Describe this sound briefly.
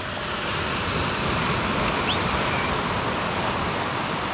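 Surf washing onto a sandy beach, a steady hiss with some wind on the microphone.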